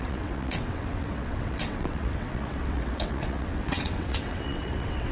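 A series of sharp clicks, the loudest four coming about a second apart, from the honour guard's ceremonial drill, over a steady rumble of city traffic.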